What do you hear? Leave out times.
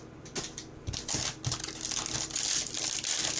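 Clear plastic shrink-wrap being torn off a sealed trading-card box and crumpled in the hands.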